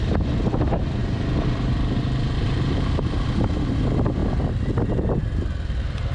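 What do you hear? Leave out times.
A vehicle driving along, its steady engine and road rumble mixed with wind buffeting the microphone in uneven gusts.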